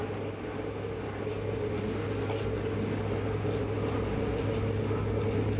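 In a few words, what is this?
vehicle engine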